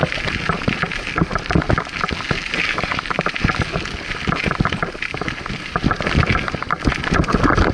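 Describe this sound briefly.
Scott Aspect 35 hardtail mountain bike riding fast down a dirt singletrack: a constant loud rattle of the bike over the rough ground, with the tyres crunching on dirt and the occasional clack of small bumps.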